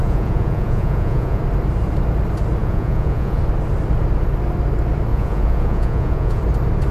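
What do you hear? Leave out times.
Kenworth semi truck running at highway speed, heard from inside the cab: a steady low drone of engine and road noise.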